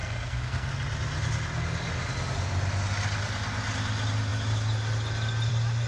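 Challenger 2 tanks' V12 diesel engines running under way, a deep steady drone that grows a little louder after a couple of seconds, with wind noise across the microphone.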